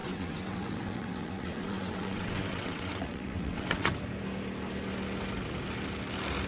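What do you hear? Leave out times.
Steady hum of shoe-factory workshop machinery.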